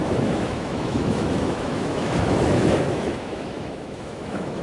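Sea waves washing onto the shore, one rushing swell that builds to a peak a little past halfway and then ebbs, with some wind.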